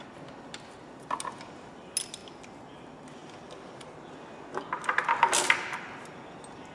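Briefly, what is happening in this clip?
Steel chain and hand tools clinking and jangling against metal, in several separate bursts of sharp metallic clicks, with a dense rattle of chain links late on.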